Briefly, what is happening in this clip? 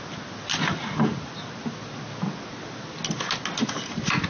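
Norwich terrier moving about while searching.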